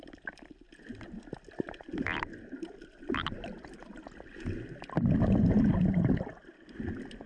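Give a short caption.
Sea water gurgling and splashing around a camera held at and below the surface while snorkel fishing.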